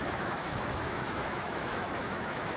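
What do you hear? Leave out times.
Pressure washer spraying a high-pressure jet of water onto a driveway: a steady hiss of spray.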